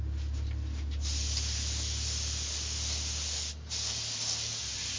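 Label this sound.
airbrush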